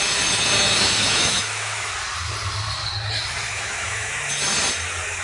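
Handheld electric tile saw cutting a ceramic floor tile around the opening for a bathroom floor drain: a loud grinding cut for about two seconds, then lighter cutting, with another short loud cut about four and a half seconds in.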